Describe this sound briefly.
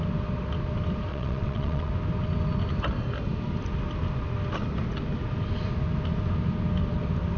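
Outdoor street ambience dominated by a steady low rumble.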